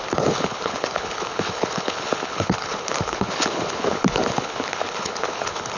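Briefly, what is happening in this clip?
Steady rain falling on the forest floor and foliage, with scattered sharp ticks.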